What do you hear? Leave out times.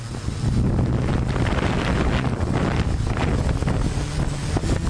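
A multirotor drone's brushless motors and 13-inch carbon propellers drone steadily, heard from the onboard camera.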